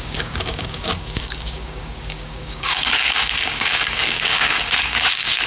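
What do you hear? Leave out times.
Crunching and chewing of crispy fried food.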